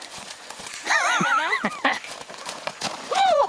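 A person's high, wavering vocal cries, twice: a little over half a second in and again near the end, over irregular crunching steps of snowshoes in snow.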